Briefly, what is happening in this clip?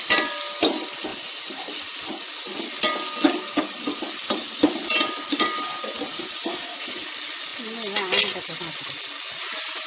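Tomatoes, shallots and garlic sizzling steadily as they fry in oil in a stainless steel pot, sautéing down with salt, while a metal ladle stirs them with frequent scrapes and clicks against the pot.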